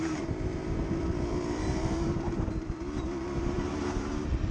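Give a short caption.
Suzuki TSR motorcycle engine running while riding, with wind buffeting the microphone.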